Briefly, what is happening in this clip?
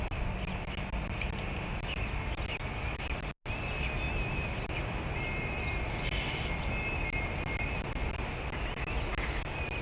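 Peregrine falcon chicks giving thin, high, wavering begging peeps while being fed, over a steady rumble of city traffic.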